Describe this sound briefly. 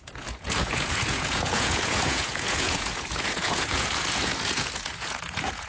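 Thin clear plastic packaging bag crinkling and crackling as it is handled and pulled open, with two short pauses.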